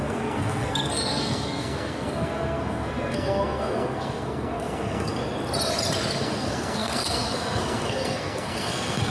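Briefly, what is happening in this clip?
Badminton play on a wooden court: rackets striking the shuttlecock in sharp cracks, sneakers squeaking on the floor, and footfalls, with voices in the background throughout.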